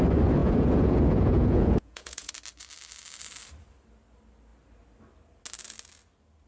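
A loud, low rumbling noise cuts off abruptly about one and a half seconds in. Coins then drop and clink with a bright metallic ringing for about a second and a half. Near the end comes a second, shorter clatter of coins.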